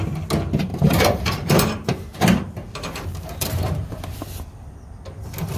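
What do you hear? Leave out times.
Irregular clicks, knocks and scraping of a steel brake line being handled and worked loose, the metal tubing tapping and rubbing against the car's sheet-metal firewall.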